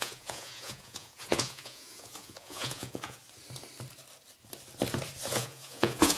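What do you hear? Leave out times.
Rustling and crinkling as basketball sneakers are put on and their laces pulled tight, with scattered knocks and taps at irregular moments.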